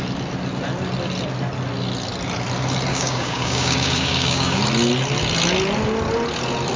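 Stock car engines idling in a steady low drone, with engines revved and rising in pitch in the second half.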